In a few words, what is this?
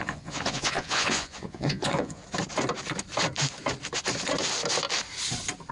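clutch master cylinder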